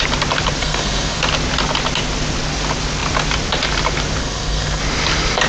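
Computer keyboard typing: irregular keystrokes in short runs with brief pauses, over a low steady hum.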